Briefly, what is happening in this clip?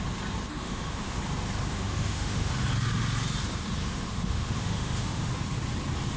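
Road traffic passing close by.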